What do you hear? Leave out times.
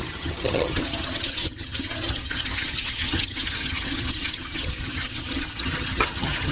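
Tap water running and splashing into a plastic tub, with the metal links of a dog's leash chain clinking now and then.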